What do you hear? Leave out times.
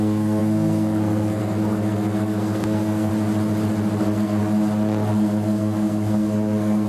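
Seaplane's propeller engines running loud and steady, heard from inside the cabin as a low hum with a slight wavering.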